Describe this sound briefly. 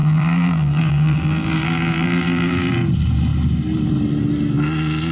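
Off-road race buggy engines revving hard, the pitch climbing and dropping again and again as the cars accelerate, shift and back off through the course, one car after another.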